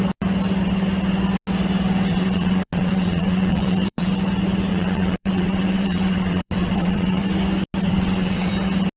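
A steady low hum with a hiss above it, cut by a brief silent gap about every one and a quarter seconds, like a short loop repeating.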